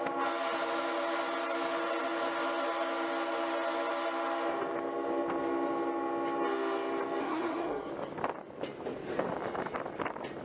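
Diesel locomotive's air horn, heard from on board, sounding one long blast of about eight seconds: several notes at once, with the chord shifting slightly about four and a half seconds in. After it cuts off, wind and the rumble of the moving train remain.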